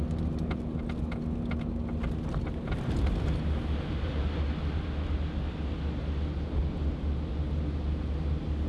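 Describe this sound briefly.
Supercharged Toyota Land Cruiser FZJ80's straight-six engine and tyres droning steadily in the cabin on the move.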